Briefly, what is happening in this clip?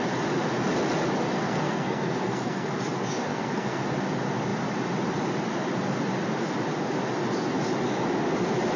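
New York City subway train running fast through a tunnel, heard from the open gangway between two cars: a loud, steady rush of steel wheels on rails with rattling clatter and a few brief high-pitched wheel squeals.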